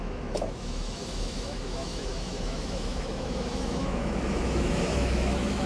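Bus and road-traffic engines running close by, a steady low rumble that grows a little louder in the second half, with one sharp click about half a second in.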